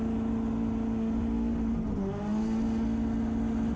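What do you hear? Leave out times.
Hyundai Genesis Coupe drift car's engine heard from inside the cabin, revving hard and rising and falling over and over with the throttle through a drift run. Tyre squeal comes in at times.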